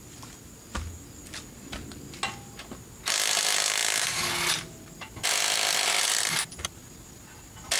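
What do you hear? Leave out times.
Power impact wrench run in five short bursts, one for each lug bolt, as a wheel is taken off the car. There are a few light knocks before the first burst.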